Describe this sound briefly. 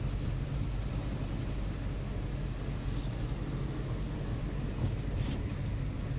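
Steady low rumble of engine and road noise heard from inside a moving car's cabin.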